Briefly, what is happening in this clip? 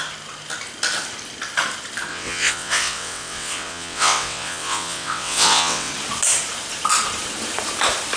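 Flat-coated retriever puppies chewing and crunching chicken wings and scuffling about: a run of irregular sharp clicks and cracks.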